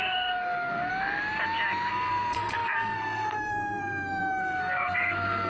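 A siren wailing, its pitch sliding slowly up and then slowly down. A voice is heard briefly in the middle and again near the end, and there are two quick clicks about two and a half seconds in.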